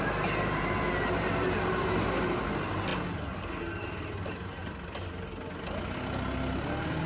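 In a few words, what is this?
wheel loader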